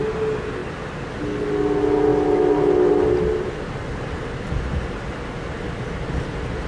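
Horn of the P42DC diesel locomotive hauling the train, a chord of several tones: one short blast, then a longer one starting about a second in, sounded for a road grade crossing. Heard from inside the coach over the steady rumble of the train running on the rails.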